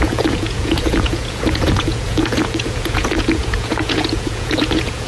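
A man gulping water from a plastic bottle, swallow after swallow at about two to three gulps a second, with the water glugging in the bottle. A short breath out near the end as the bottle comes down.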